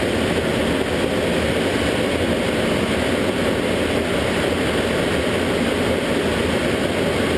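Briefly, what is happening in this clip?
Jet Provost's Rolls-Royce Viper turbojet and airflow heard inside the cockpit in flight.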